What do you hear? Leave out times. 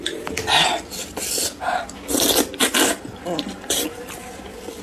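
Close-miked slurping and chewing of thick spicy noodles, in short wet bursts at uneven intervals with quieter chewing between.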